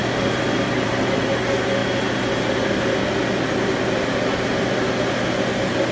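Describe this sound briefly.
2006 Okuma ES-L811 CNC lathe running, a steady mechanical hum with a constant low tone.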